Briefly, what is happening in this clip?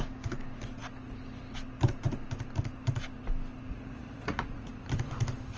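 Typing on a computer keyboard: irregular runs of key clicks while code is being edited, over a low steady hum.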